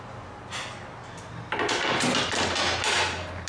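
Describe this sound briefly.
Metal hardware being handled as bolts are hand-tightened through the steel seat deck and supports of a golf cart rear seat kit. A few soft scrapes come first.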